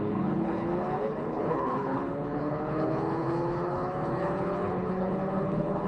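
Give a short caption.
Inside the cabin of a ZVW30 Toyota Prius at racing speed.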